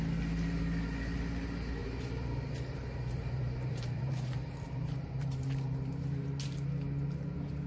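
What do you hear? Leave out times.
Steady low hum of nearby road traffic, vehicle engines running with a pitch that drifts slowly up and down, with a few sharp clicks over it.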